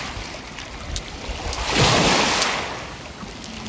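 Small Lake Superior waves washing onto a pebble shore, with wind rumbling on the microphone; one louder wash swells up about two seconds in.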